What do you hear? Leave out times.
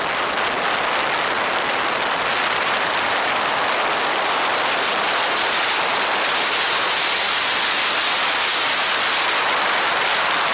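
Steady rush of wind over the microphone of a camera mounted on a motorcycle riding at road speed, loud enough to bury the engine.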